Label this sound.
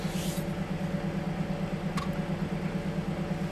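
hum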